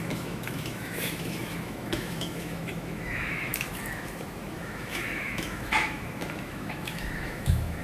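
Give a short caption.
Close-up eating sounds: chewing and lip smacking while fingers mix rice and fish on a steel plate, with many scattered sharp clicks. A steady low hum runs underneath.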